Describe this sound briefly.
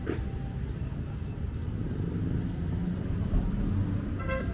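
City street traffic.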